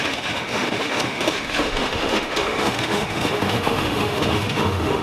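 Multo cooking robot's blades spinning at high speed in its lidded steel mixing bowl, chopping garlic, ginger, jalapeño and green onion. A steady motor noise with many small knocks from the pieces being thrown about.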